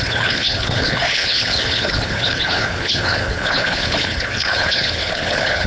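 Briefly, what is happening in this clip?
Outdoor ambience: a steady high hiss with many small scattered ticks and scrapes, over a faint low hum.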